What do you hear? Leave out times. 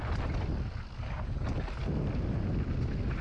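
Wind buffeting the microphone of a bike-mounted action camera as a mountain bike descends a dirt forest trail, a loud steady rumble with tyre noise on the dirt and frequent short knocks and rattles from the bike over bumps.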